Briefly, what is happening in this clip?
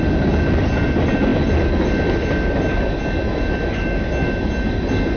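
A long CN freight train of covered hoppers, gondolas and tank cars rolling through a grade crossing.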